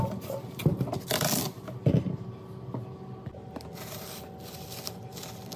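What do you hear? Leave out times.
A knife cutting into a whole watermelon.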